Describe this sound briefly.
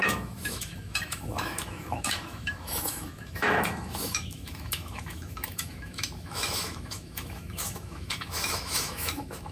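Two people eating from ceramic bowls with chopsticks: small clicks and clinks of tableware. About six sharper knocks come through as bowls or bottles are set down on the wooden table.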